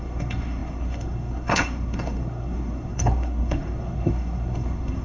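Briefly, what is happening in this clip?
Light clicks and taps of trading cards and a hard plastic card holder being handled and set down on a tabletop.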